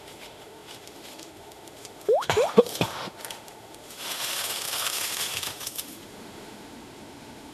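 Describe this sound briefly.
Instant ramyeon packets and seasoning sachets crinkling and tearing as they are opened at the stove.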